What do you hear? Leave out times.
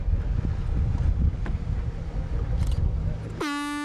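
Wind buffeting the microphone over a low boat rumble.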